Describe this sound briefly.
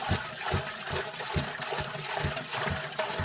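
Water pouring from a plastic jerrycan into a plastic drum.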